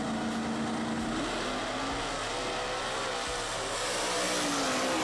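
Two drag-racing cars, a Corvette and a purpose-built chassis car, launching off the line and accelerating hard side by side down the strip. The engine notes climb after about a second and a half and are loudest about four and a half seconds in as the cars pass close by.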